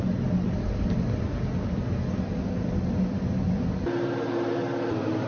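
Steady rushing hum of a commercial kitchen's extraction fan and equipment. About three and a half seconds in, the low rumble drops away and a steady humming tone is left.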